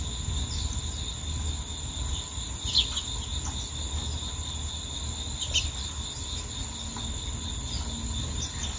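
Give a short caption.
Steady high-pitched insect chorus, a continuous pulsing drone of crickets or similar insects, with a few brief bird chirps over a low rumble.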